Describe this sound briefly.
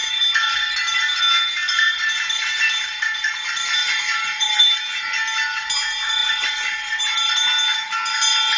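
Russian troika harness bells shaken together: small brass bells hung from a wooden shaft bow (duga) and horse collars strung with round sleigh bells (bubentsy), jingling densely, with one clear bell note ringing steadily through it all. The sound is an imitation of a troika team on the move.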